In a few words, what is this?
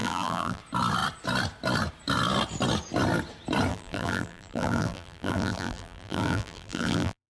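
wild animals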